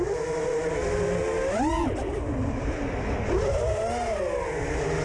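Electric motors and propellers of a 6-inch FPV racing quadcopter whining in flight, the pitch following the throttle: a sharp climb about one and a half seconds in and another swell about three and a half seconds in, over a low rumble of wind.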